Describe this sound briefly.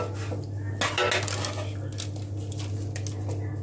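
Kitchenware being handled: light clicks and clinks of dishes or a baking tray.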